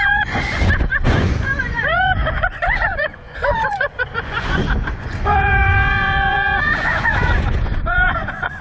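Riders on a Slingshot reverse-bungee ride screaming and shrieking in short cries as they are flung up and around, with wind rushing over the microphone; one long, held high scream comes about five seconds in.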